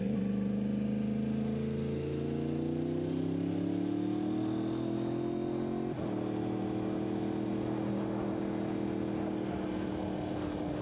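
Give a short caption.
2015 Yamaha R1M's crossplane inline-four through an Akrapovic exhaust, heard from the moving bike over a steady rushing noise.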